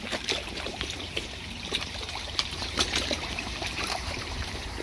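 Koi carp feeding on pellets at the pond surface: many quick irregular splashes and smacks of the fish taking food, over the steady trickle of moving pond water.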